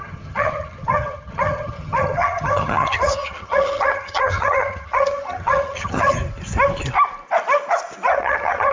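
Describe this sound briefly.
Hunting hounds barking in the brush on a wild boar.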